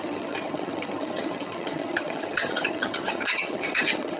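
Card stock being folded and creased by hand into a box: faint crisp rustles with a handful of sharp little crackles in the second half.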